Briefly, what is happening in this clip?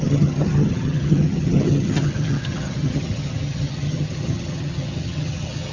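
Vehicle engine idling.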